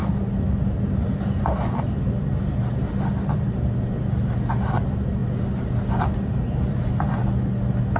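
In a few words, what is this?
knife chopping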